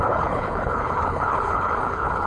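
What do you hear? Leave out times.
Gauge 1 model train running along its track, heard from on board: a steady hum of the running gear with scattered sharp clicks of wheels on the rails.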